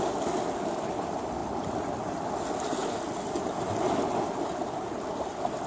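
Steady rush of sea water washing against shore rocks.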